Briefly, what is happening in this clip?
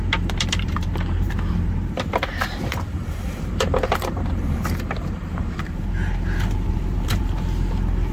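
Ostrich pecking at feed held at a truck's open window: irregular clusters of sharp taps and clicks from its beak, over the steady low hum of the truck's engine.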